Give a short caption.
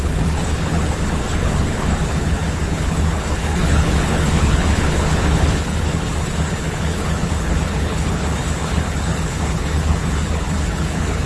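Airplane cabin noise in flight: a steady, even drone of engine and rushing air, heaviest in the low rumble, with a thin high whine on top.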